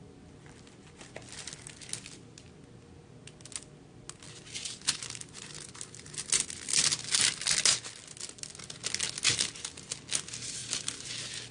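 Clear plastic packaging crinkling and rustling as it is handled and opened, faint at first, with a burst of sharp crackles about halfway through and another a little later.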